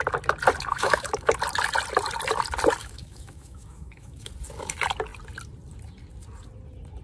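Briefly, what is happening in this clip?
A hand splashing and rummaging in a plastic basin of muddy water, with sloshing and dripping.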